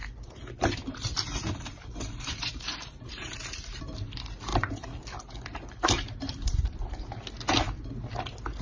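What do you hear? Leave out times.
Hands pressing, mixing and kneading gold slime full of tiny beads: a dense, irregular crackling and crunching with sharp pops as the slime is squeezed.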